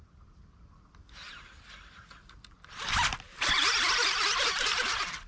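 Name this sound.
fishing reel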